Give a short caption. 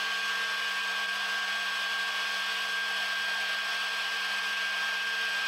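Creality Ender 3 3D printer with a 32-bit V4.2.2 mainboard (not the silent board) running a print: the steady whir of its fans with a constant high-pitched tone over it, and its stepper motors driving the print head.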